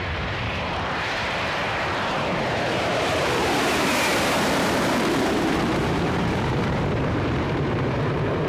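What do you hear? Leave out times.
B-1B Lancer's four afterburning turbofan engines at full afterburner on takeoff, the jet noise growing steadily louder as the bomber rolls and lifts off.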